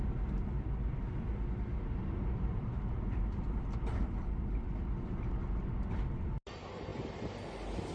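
Steady road and engine rumble heard from inside a vehicle driving on a highway, heavy in the low end. About six and a half seconds in it cuts off abruptly, and different, somewhat quieter background noise takes over.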